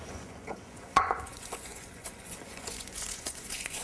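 Chopped onion scraped across a wooden cutting board with a knife and dropped into a small bowl, with a few sharp knocks, the loudest just over half a second in. Scallops frying in a pan keep up a sizzle underneath, stronger in the second half.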